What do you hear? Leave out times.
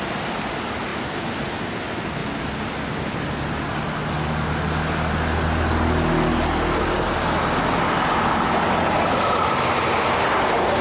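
Steady rush of a swollen creek in flood carrying ice floes and debris.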